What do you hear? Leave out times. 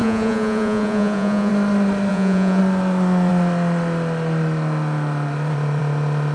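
Suzuki GSX-R600 inline-four engine running on the move. Its pitch rises briefly.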